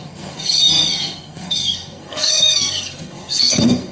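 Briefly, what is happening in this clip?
A cat mewing in a quick series of short, high-pitched mews.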